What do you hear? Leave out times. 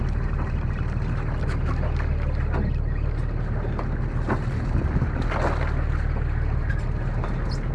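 Steady low hum of the fishing boat's engine running, with wind on the microphone and a few light knocks scattered through.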